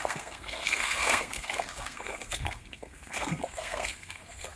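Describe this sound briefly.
Shallow muddy paddy water splashing and sloshing in irregular bursts as hands grope through it and feet wade.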